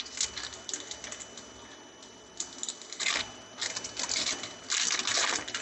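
Trading cards and a foil pack wrapper being handled by hand: irregular rustles, crinkles and clicks, loudest a little after three seconds in and again around five seconds.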